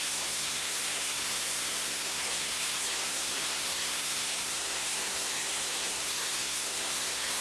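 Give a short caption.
Steady, loud hiss of fire hose fog nozzles spraying water into a diesel fire, with no change in level.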